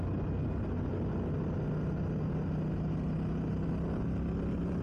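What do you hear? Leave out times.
Yamaha MT-07 motorcycle's parallel-twin engine running steadily at cruising speed, with wind rushing over the camera microphone.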